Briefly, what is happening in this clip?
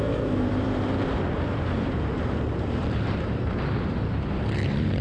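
4x4 ATV engine running hard while being raced over a dirt track. Its pitch rises and falls continuously as the throttle is worked.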